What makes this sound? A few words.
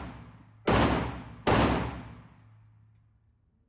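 pistol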